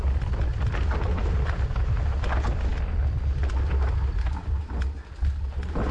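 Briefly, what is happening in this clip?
Mountain bike clattering down rough trail, with frequent sharp knocks and rattles over a constant low rumble of wind on the microphone.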